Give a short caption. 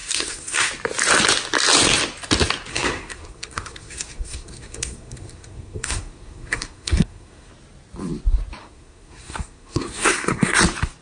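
Thin plastic wrapping crinkling and tearing in bursts as a clay ball is unwrapped by hand, with quieter gaps and scattered small clicks between.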